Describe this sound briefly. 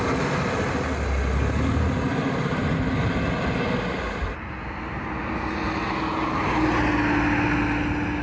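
Porsche 964 Targa's air-cooled flat-six running as the car drives, with wind and road noise.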